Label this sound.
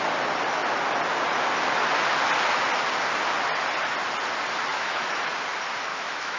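wind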